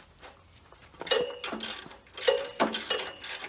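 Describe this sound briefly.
Wrench tightening the engine's mounting bolts on the compressor's steel mounting plate.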